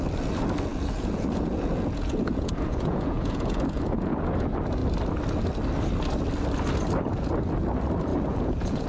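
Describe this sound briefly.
Mountain bike riding fast down dirt singletrack: wind rushing over the microphone and tyres rolling on the trail, with frequent small rattles and knocks from the bike over bumps.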